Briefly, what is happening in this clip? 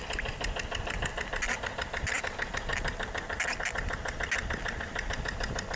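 An engine running steadily, with a low rumble and a fast, even ticking, and a few sharp clicks scattered through it.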